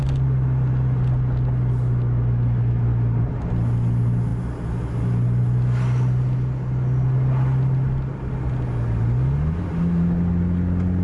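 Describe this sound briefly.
Car engine and tyre noise heard from inside the moving car. The engine tone holds steady.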